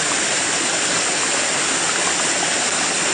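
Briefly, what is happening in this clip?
Small forest stream flowing steadily over rocks, with a thin, steady high-pitched whine above it and a few faint clicks.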